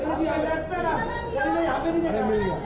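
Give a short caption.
Crowd chatter: several people talking over one another.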